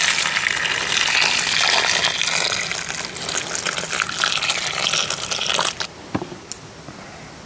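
A stream of water pouring into a stainless steel bowl of whole tomatoes, filling it for about six seconds before stopping sharply. A few faint clicks follow near the end.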